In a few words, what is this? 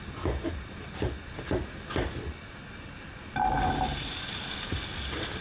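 frying pan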